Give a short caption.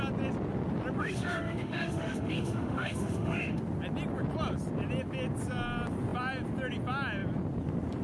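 Fast ferry underway: steady engine and hull rumble with wind on the microphone, and indistinct voices of people on deck.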